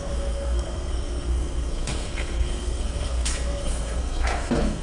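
A few sharp clicks and one brief, louder scrape as a pot and spoon are handled, over a low steady hum.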